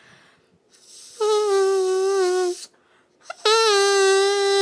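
Drinking straw with its end cut to a point, blown as a double reed: two held notes of about a second and a half each, the first sagging slightly in pitch at its end, each preceded by a short breathy hiss.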